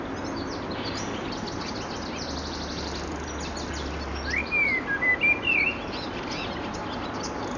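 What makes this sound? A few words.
bird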